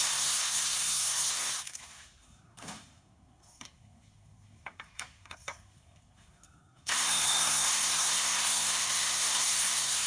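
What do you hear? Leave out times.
Cordless electric ratchet with a socket extension spinning out the intercooler cover's bolts.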